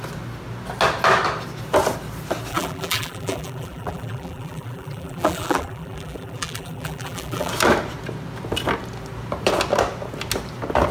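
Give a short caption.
Irregular plastic clicks and knocks from a Trixie Activity Poker Box dog puzzle as a beagle puppy noses and paws at its boxes and tray, shoving a box across the hardwood floor.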